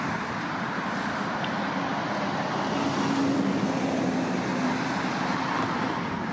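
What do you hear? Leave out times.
Steady road traffic noise on a street, with the rush of passing vehicles swelling louder a few times.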